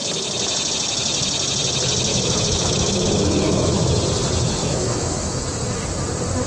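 Honey bees buzzing in flight around a sugar-syrup feeder, a low hum that swells about three seconds in and keeps rising and falling. Under it, a steady high-pitched hiss that drops away about five seconds in.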